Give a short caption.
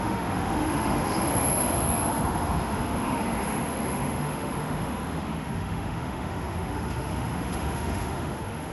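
City road traffic passing on a busy street, a steady rumble of cars and engines.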